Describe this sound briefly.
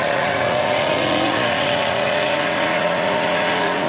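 Lifted mud truck's engine running hard at high revs as it drives through a deep mud pit.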